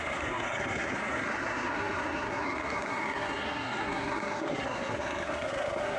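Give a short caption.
Portable generator engine running steadily while it powers a hot-wedge geomembrane welder.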